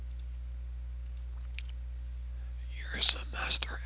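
A pause in a man's talk filled by a steady low electrical hum, with a few faint clicks in the first two seconds; his voice comes back about three seconds in.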